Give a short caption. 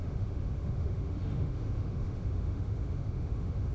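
Car cabin noise while driving on snow-covered roads: a steady low rumble of the engine and tyres, heard from inside the car.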